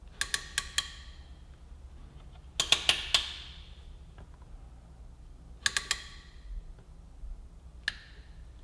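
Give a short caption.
Metal roller drive chain clinking as it is handled: about nine irregular clusters of two to four sharp metallic clicks, each with a brief ring.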